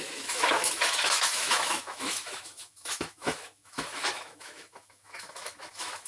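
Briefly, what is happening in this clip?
Cardboard toy packaging being handled and pulled apart by hand, with tape being picked and peeled: irregular rustling, scraping and crisp clicks, broken by a few short pauses.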